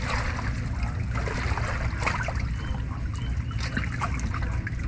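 Water trickling and splashing in irregular small spurts over a steady low rumble.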